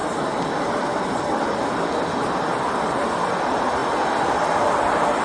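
Steady rush of passing interstate traffic, growing slightly louder toward the end.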